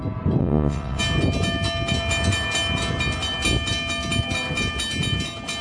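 Amtrak SC-44 Charger diesel locomotive's horn sounding one long, steady chord that starts about half a second in and holds, over a low rumble, as the passenger train approaches.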